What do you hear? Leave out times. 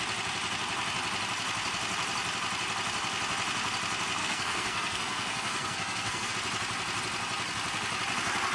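Honda 8 HP single-cylinder engine running steadily, fed HHO gas from two dry cells.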